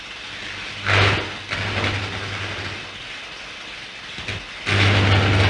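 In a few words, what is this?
electrical sparks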